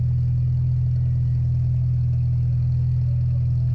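An engine running steadily at idle close by, a loud, unchanging low drone with an even pulse.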